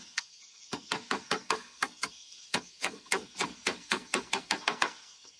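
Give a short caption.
Hammer driving nails through a corrugated fibre-cement roofing sheet into a wooden rafter.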